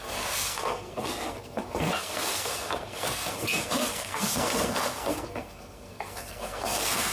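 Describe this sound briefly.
Corrugated cardboard box being turned over and its flaps opened by hand: irregular rustling and scraping of cardboard, with a few sharper knocks.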